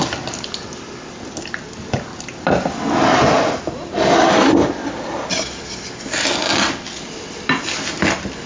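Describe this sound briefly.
Wooden spoon stirring diced apricots and sugar in mixing bowls, with scattered knocks and scrapes of the spoon against the bowl sides.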